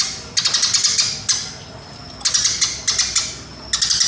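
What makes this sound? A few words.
sparrow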